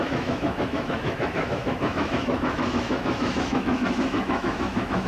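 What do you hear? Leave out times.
A steam locomotive hauling a train of coaches, its exhaust chuffing in a steady, even rhythm.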